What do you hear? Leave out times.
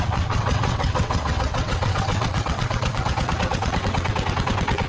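Single-cylinder diesel engine of a công nông three-wheeled sand truck running under load, chugging with a rapid, even beat of firing strokes.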